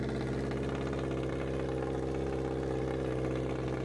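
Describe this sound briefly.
Suzuki GSX1400's inline-four engine running through MTC slash-cut shotgun silencers: it idles steadily.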